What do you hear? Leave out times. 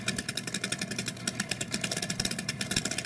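Hand-cranked split-flap sign: its flap cards snap over one after another in a fast, continuous run of clicks.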